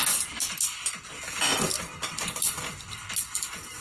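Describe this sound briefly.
Light, irregular clicks and taps with a couple of brief scratchy swishes, from oil-painting brushes and tools being handled at the easel; two of the clicks are sharper than the rest.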